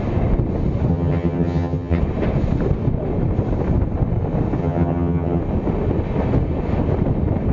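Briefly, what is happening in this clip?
South Bihar Express passenger train running along the track: a steady, loud rumble of wheels on rails, with occasional clicks.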